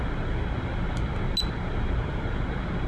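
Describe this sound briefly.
Steady low background rumble with a faint hiss, broken by a few short, sharp clicks.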